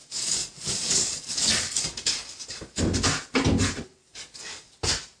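Paint roller rolling thinned all-purpose joint compound onto textured drywall, a wet hissing swish in repeated strokes, then the roller dunked and knocked in a plastic bucket of compound with a few duller thumps about two and a half to four and a half seconds in.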